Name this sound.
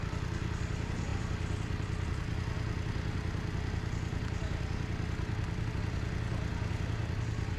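motorcycle exhaust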